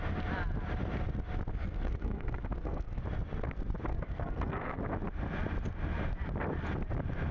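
Wind buffeting the microphone of a moving vehicle, over a steady low rumble of the vehicle running on the road.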